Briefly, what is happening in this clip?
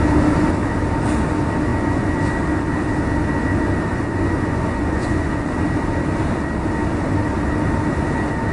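A steady droning hum and rumble, even throughout, with a few faint clicks.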